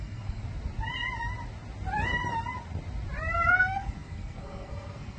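Domestic cat meowing: three drawn-out meows about a second apart, the third rising in pitch and the loudest, then a faint fourth near the end.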